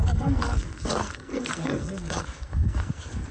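Footsteps crunching through snow, a few irregular steps, with wind rumbling on the microphone.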